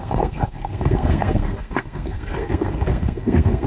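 Hands handling the fabric lining and pads inside a motorcycle helmet shell: soft rustling with small clicks and taps, and a louder knock about three and a half seconds in.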